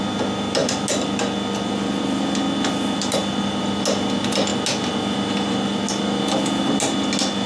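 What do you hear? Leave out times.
Metal clinks and taps of a large adjustable spanner and a lathe carrier on a test bar set between the lathe centres, over a steady machine hum.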